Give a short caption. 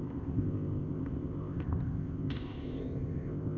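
Motorcycle engine running steadily at low revs while riding slowly over a rough stone track, with a few short knocks or scrapes along the way.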